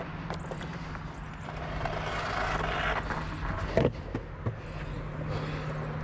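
Sector 9 longboard wheels rolling on a concrete sidewalk: a steady low rumble with sharp clacks as the wheels cross the slab joints, the loudest a little after three and a half seconds in.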